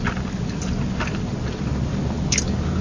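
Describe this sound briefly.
Close-up chewing of a chocolate-glazed donut topped with peanuts and caramel, with scattered short mouth clicks and small crunches. A steady low hum runs underneath.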